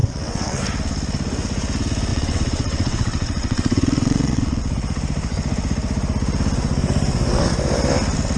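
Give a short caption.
Husaberg FE450 enduro bike's single-cylinder four-stroke engine running under throttle on trail, revving up and easing off as it rides, heard from a helmet camera with wind noise on the microphone.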